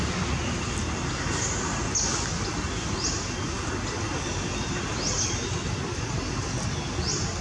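Forest ambience: a steady background hiss with a short, high, falling call repeated every second or two, and a single click about two seconds in.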